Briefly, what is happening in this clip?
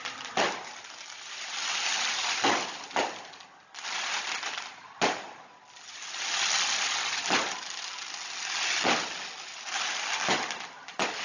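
Aerial fireworks bursting overhead.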